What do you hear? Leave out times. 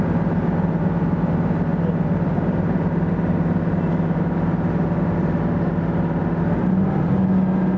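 Boat engine running steadily at low speed, a constant drone.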